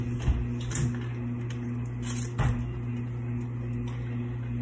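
Butter being pushed off a wrapper into a stainless steel stand-mixer bowl: a couple of light knocks against the bowl, the sharper one about two and a half seconds in, over a low steady hum.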